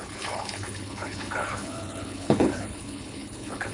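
Chicken pieces simmering and sizzling in green salsa in a frying pan, a steady fizz. About two and a half seconds in comes one louder knock of the metal spoon against the pan.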